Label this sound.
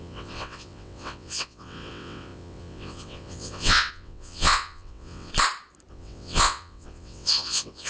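chewing gum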